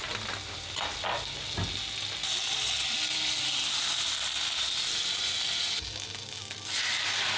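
Butter sizzling in a hot non-stick frying pan, with a few sharp pops in the first two seconds. The sizzle gets louder about two and a half seconds in, dips briefly near six seconds, then rises again as the beaten eggs are poured into the hot butter.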